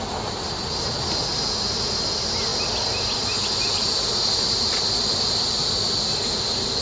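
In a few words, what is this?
insects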